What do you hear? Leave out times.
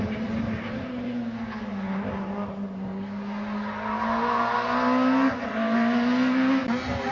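Rally cars being driven hard on a tarmac stage. Each engine note climbs steeply through the revs and drops back at every gear change, over and over.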